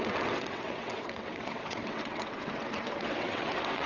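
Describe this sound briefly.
OO gauge model locomotive, 45596 Bahamas, and its train running along the track.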